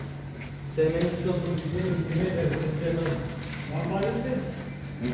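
Indistinct voices talking, starting about a second in, over a steady low hum.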